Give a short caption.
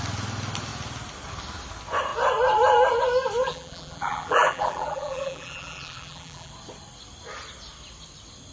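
Outdoor rural ambience.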